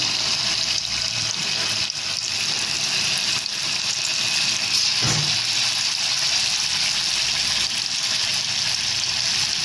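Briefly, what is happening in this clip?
Hot oil sizzling steadily in a wok as flour-coated tofu balls deep-fry.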